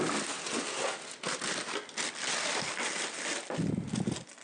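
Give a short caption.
Large thin plastic packaging bag crinkling and rustling as it is pulled and worked loose by hand, with many sharp crackles.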